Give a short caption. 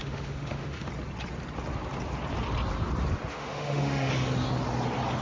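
Wind rumbling on a phone microphone carried by a running person. Under it are a steady low hum.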